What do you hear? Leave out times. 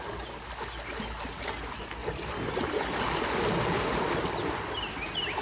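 Water sloshing and splashing as elephants wade and bathe in a dam.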